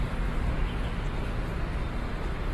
中山區永安里, Taipei city - walking in the Street
walking in the Street, Traffic Sound, Sunny mild weather
Please turn up the volume
Binaural recordings, Zoom H4n+ Soundman OKM II